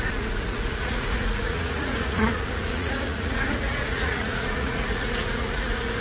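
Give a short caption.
Many honey bees on an open hive frame buzzing, a faint, steady hum, with a few faint ticks.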